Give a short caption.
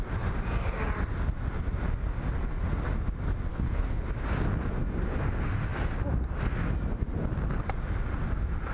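Steady wind rush over the microphone of a motorcycle riding at road speed, with the ride's low rumble underneath. Several times, other vehicles pass close by and their noise swells.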